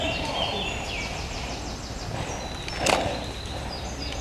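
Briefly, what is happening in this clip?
Woodland birds singing in short, repeated high trills and chirps.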